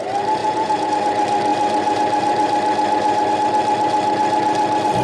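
Household electric sewing machine starting up, its motor winding up to speed within about half a second, then stitching steadily with a fast, even rhythm and a steady whine.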